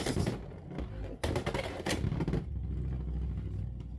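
A Beyblade X top, Dran Sword, spinning in a clear plastic Beyblade X stadium. It clatters loudly against the plastic about one and a half seconds in, then settles into a steady low hum.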